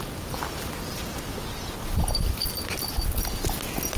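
Footsteps and light knocks on dirt and gravel: a quiet first half, then uneven thumps and sharp clicks from about halfway through.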